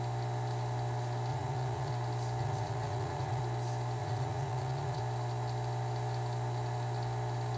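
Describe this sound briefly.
Steady low electrical hum from aquarium equipment, unchanging throughout, with a few faint light ticks over it.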